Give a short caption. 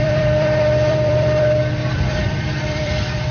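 EMD SD70ACe diesel locomotive under power, its turbocharged two-stroke V16 giving a steady low drone with a steady whine over it.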